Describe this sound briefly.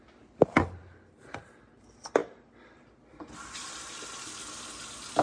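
A few sharp knocks.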